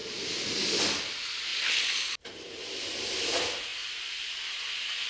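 Rushing hiss of die-cast toy cars rolling down plastic Hot Wheels track lanes, swelling a few times and breaking off for an instant about two and a half seconds in.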